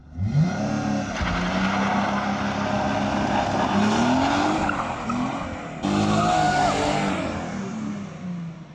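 Mercedes-Benz SLK320's 3.2-litre V6 revving hard as the car pulls away with wheelspin, tyres squealing over the engine note. The engine note climbs at the start and again about four seconds in. There is a sudden break about six seconds in, then a second burst that fades toward the end.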